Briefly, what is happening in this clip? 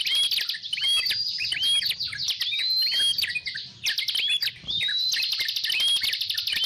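Small songbirds chirping without a break.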